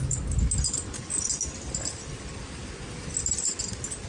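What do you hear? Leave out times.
Small metal pieces jingling in short, irregular clusters, from something shaken in a woman's hands. A faint steady hum runs underneath.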